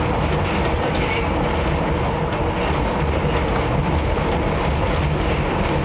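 Funicular car running down its rails: a steady, even running noise of wheels on track, with a steady tone underneath.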